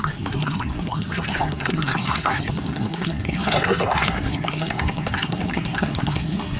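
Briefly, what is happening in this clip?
Water gurgling and lapping against a boat hull, over a steady low hum, with scattered faint splashy ticks and a few short chirps.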